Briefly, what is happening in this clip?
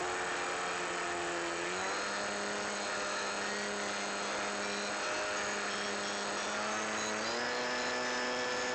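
Onboard sound of an FPV model plane's electric motor and propeller.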